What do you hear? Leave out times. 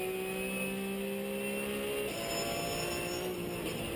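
Race car engine heard from inside the cockpit under hard track driving, its note climbing steadily as the car accelerates and falling away on lifts and gear changes, several times over.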